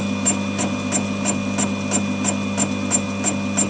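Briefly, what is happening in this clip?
Home-made fly-cutter on a small Proxxon machine taking a facing cut across a metal block, its motor running with a constant hum.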